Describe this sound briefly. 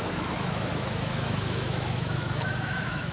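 Steady low rumble of motor traffic.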